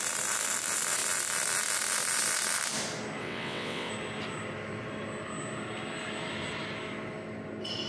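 Robotic MIG/MAG welding arc crackling and hissing loudly for about three seconds as the KUKA robot's torch lays a weld, then cutting off suddenly when the arc stops.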